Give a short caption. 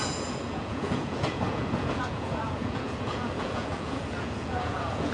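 Steady rumble of an old Taiwan Railway passenger coach running on the track, heard from inside the car, with clicks from the wheels and rail joints.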